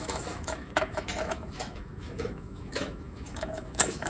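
Small plastic pump parts, a gear and a black piece, clicking and tapping faintly as they are handled and fitted together, with a sharper click about four seconds in.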